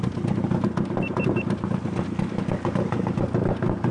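Outboard motor of an inflatable boat running at low throttle as the boat moves off from the bank, with many irregular knocks. Three short high beeps about a second in, and one more near the end.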